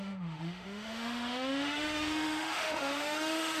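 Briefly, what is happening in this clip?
Toyota Chaser drift car drifting: the engine revs rise and fall again and again as the tyres squeal and skid.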